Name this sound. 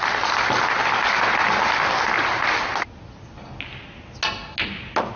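applause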